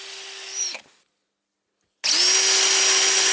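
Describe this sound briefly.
Battery drill in non-hammer drilling mode boring into a wall tile with a tile hole-cutter bit.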